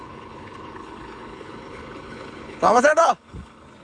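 Volvo FH truck's diesel engine idling steadily, with a man's short loud call about three seconds in.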